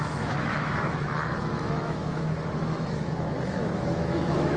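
Racing motorcycle engines running on the beach course, a steady overlapping drone whose pitch rises and falls a little as the riders work the throttle.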